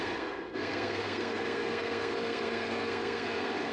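Steady mechanical whir of a running motor, with a short dip under a second in.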